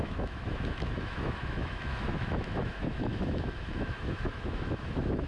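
Wind buffeting the microphone on a slowly moving ute driving on hard sand, with the vehicle's engine and tyres rumbling underneath and a thin steady whine.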